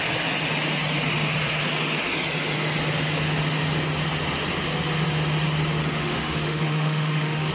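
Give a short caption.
Airbus A321 jet airliner's engines running at idle.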